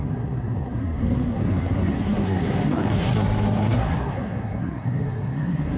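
A motor vehicle's engine running nearby, a steady low rumble that rises to its loudest about three and a half seconds in and then eases off.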